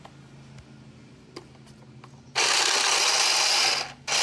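Two-deck automatic card shuffler running with a loud mechanical whirr and rattle of cards, starting about two and a half seconds in and lasting about a second and a half, then a short second burst near the end. Only one side feeds its cards: the other side's wheel is not taking its deck, which the owner suspects is a wheel not fully engaging the cards.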